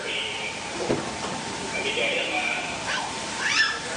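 A crowd of party guests talking and calling out over one another, with some high-pitched voices.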